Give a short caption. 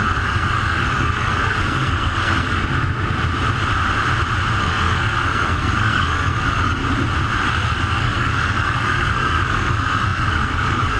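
Quad bike (ATV) running steadily at road cruising speed, its engine drone mixed with a constant rush of wind and road noise.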